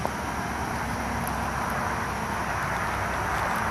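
Steady outdoor background noise, a low rumble with a light hiss over it, and no distinct events.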